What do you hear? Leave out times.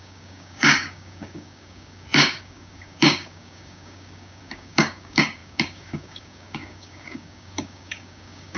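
Sharp taps and knocks of a plastic fork and small hands against a plastic bowl and high-chair tray.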